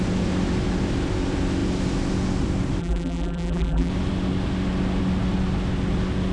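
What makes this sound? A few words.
boat motor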